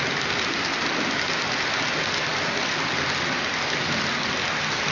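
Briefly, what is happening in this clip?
H0-scale model freight train of tank wagons running along the track.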